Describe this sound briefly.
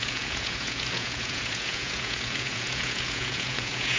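Shredded cabbage, carrot and capsicum sizzling in a frying pan over high heat, with a steady low hum underneath.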